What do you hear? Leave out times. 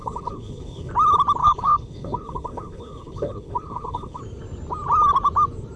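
Zebra doves (perkutut) cooing.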